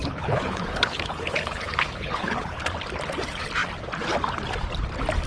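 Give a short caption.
Kayak paddling: the paddle dipping and water splashing and trickling off the blades in an irregular patter, with a few low thumps along the way.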